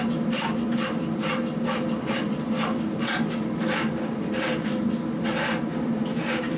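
Plastic lock nut of a Fluidmaster flush valve being spun by hand onto the valve's threaded shank under a toilet tank: short rasping scrapes of plastic thread on thread, about two a second, one per turn of the hand.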